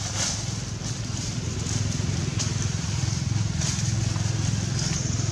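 A motor running steadily with a low rumble, with a few brief rustles of dry leaves.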